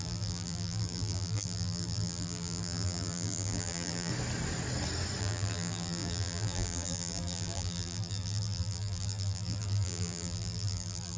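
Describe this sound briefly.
Steady high-pitched insect chorus with two trilling layers.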